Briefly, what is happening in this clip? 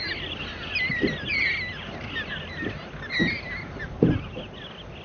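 A large flock of parrots squawking together at their evening roost: many short shrill calls overlap without a break.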